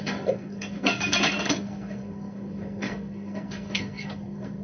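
Fork clinking and scraping against a plate while eating: a few light knocks and a longer rattling scrape about a second in, over a steady low hum.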